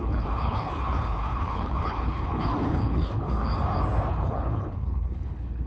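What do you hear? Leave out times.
Tokaido Shinkansen train running at speed, heard from inside the passenger cabin: a steady, loud rumble of wheels and rushing air while crossing a river bridge.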